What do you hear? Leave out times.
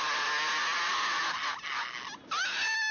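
A man screaming on a slingshot ride: one long, rough scream, a short break for breath.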